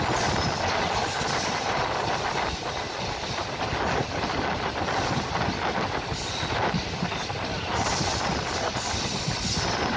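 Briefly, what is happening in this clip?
Passenger train running along the track, heard from aboard: a steady rumble of wheels on rail.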